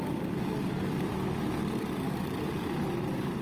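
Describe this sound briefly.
Several riding lawn mower engines running at once, a steady mixed drone, as the mowers are driven about in a lawn mower demolition derby.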